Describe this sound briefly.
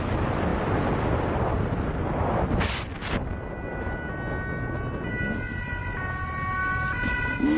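Dirt bike engines revving up and down over and over.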